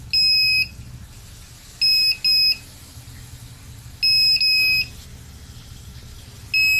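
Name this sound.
buzzer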